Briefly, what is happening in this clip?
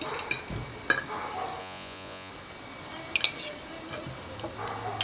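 Scattered light clinks and taps of dishes and kitchen utensils being handled.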